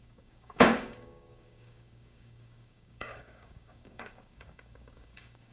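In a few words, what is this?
knock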